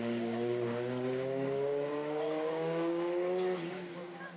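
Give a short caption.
Racing hatchback's engine at high revs on a slalom run, its pitch repeatedly climbing and dropping with gear changes and lifts for the cone chicanes.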